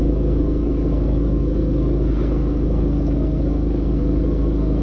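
A car running, heard from inside the cabin: a steady low engine hum with no change in pitch.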